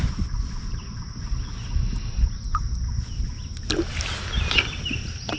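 Light water splashes as a hand lowers a bluegill into a shallow creek and lets it go, with a few sharp splashes about three and a half to four and a half seconds in. A steady high drone of insects runs underneath.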